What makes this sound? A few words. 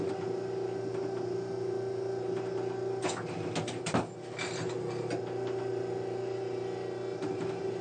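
trap machine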